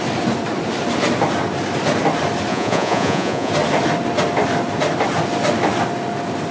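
Booklet production line running: steady mechanical clatter with irregular sharp clicks and a faint steady whine, from the saddle-stitching line's conveyor and stacker and the packing robot handling brochure stacks.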